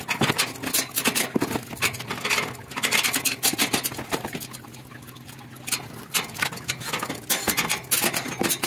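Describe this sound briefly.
Cockatoo chewing and tugging at a strap with its beak.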